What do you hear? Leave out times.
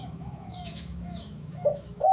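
Spotted dove (tekukur) cooing.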